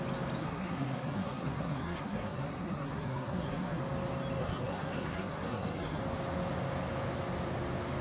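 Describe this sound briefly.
Pair of CSX diesel locomotives running as they pull a double-stack container train, a steady engine drone with a steady high whine, slowly growing louder as it approaches.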